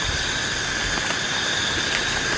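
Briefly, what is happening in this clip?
Night chorus of frogs and insects: steady pulsing trills and repeated calls.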